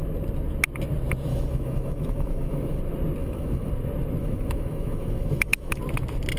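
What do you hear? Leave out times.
Steady low road and engine noise inside a moving car, with a few sharp clicks.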